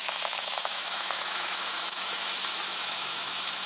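Shredded chicken sizzling in a hot pot, with small crackles in the first second, the sizzle easing down as thick blended corn cream is poured over it.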